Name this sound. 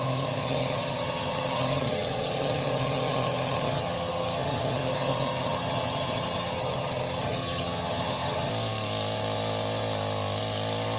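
chainsaw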